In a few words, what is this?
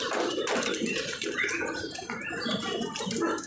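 crow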